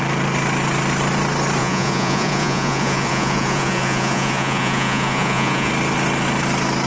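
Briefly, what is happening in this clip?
Band sawmill's engine running steadily at an even pitch, with no change in speed.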